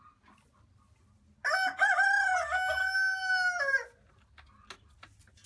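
A rooster crowing once: a single loud call of a little over two seconds that holds its pitch and drops off at the end, with faint clicks and rustles around it.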